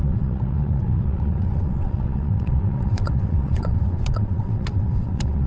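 Road and engine noise inside a moving car's cabin: a steady low rumble. From about two and a half seconds in, a run of short sharp clicks comes roughly twice a second.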